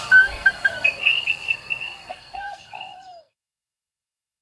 Morning Birds in Kailua-Kona, Hawaii - Cloud forest neighborhood morning birds
Morning birds and a little light traffic in a neighborhood in the cloud forest above the Kona coast.
Hawaii, United States, 7 June